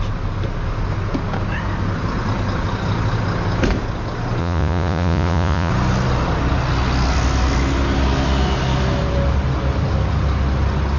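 Mitsubishi Fuso Fighter's 6M60 turbocharged inline-six diesel idling steadily, with a single sharp knock about three and a half seconds in.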